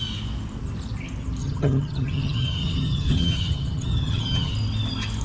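A bird calling over and over, a quick run of short falling chirps, above a steady low rumble.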